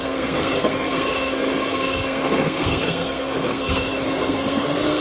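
Electric hand mixer running at medium speed, its beaters whisking an egg and sugar batter: a steady motor hum whose pitch creeps up slightly near the end.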